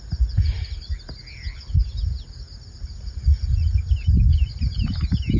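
Outdoor ambience: birds chirping steadily in the background, over low, irregular rumbling on the microphone. A single sharp knock about two seconds in.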